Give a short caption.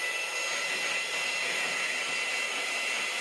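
Cordless portable band saw cutting through thin-wall chromoly steel tube in one long continuous cut: a steady motor whine with the blade rasping through the metal.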